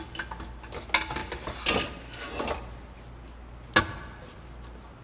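Pots, pans and kitchen utensils clattering as they are handled: a run of irregular metallic knocks and clinks, some briefly ringing, with the sharpest clank about four seconds in, over a low steady hum.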